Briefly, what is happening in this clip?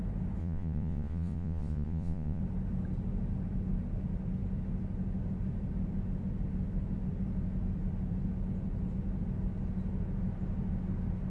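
Car driving.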